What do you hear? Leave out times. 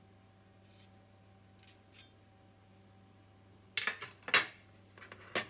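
Metal carving fork clinking faintly against a stainless steel pressure cooker pot.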